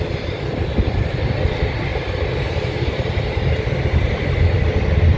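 C-130 Hercules's four turboprop engines droning on landing approach: a steady low hum that slowly grows louder as the aircraft comes closer.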